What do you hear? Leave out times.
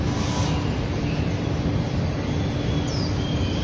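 Steady low outdoor city background rumble with a constant low hum.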